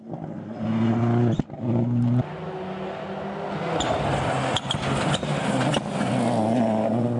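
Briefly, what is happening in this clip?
Ford Focus WRC rally car's turbocharged four-cylinder engine revving hard on a rally stage, its pitch climbing and dropping again and again through gear changes, braking and acceleration.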